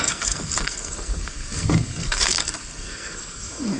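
Handling noise in an aluminum jon boat as a white crappie is held in hand: a few sharp knocks and clicks, the strongest at the very start, with light rustling between them. A brief low sound slides down in pitch near the end.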